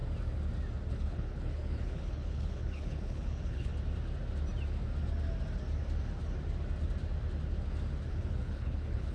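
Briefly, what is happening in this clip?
Steady low rumble of the cruise ship Serenade of the Seas' engines as it sails past, with a few faint chirps over it.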